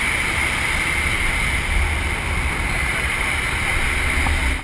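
Wind rumbling on the microphone of a bike-mounted camera while riding, over steady road noise with a thin high whine. It cuts off abruptly near the end.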